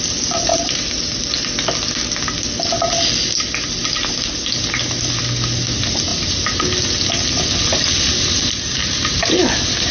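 Diced bell peppers and onions dropping off a wooden cutting board into hot vegetable oil in a cast iron skillet: a steady sizzle of frying, with many scattered crackles and ticks as pieces land.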